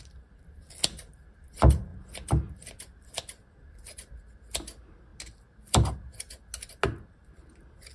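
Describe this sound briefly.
Kitchen scissors snipping through stir-fried fish cake in a plastic container.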